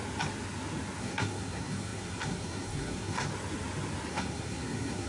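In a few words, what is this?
clock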